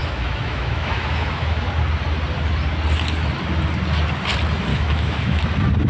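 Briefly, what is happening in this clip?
Wind buffeting a handheld camera's microphone.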